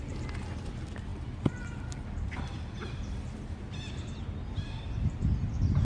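Outdoor park ambience: a steady low rumble with faint, short bird calls repeated in small groups in the second half, and a single sharp click near the middle.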